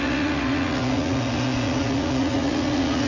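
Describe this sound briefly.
John Deere X570 lawn tractor engine running steadily at working speed, driving its front-mounted snowblower through wet snow.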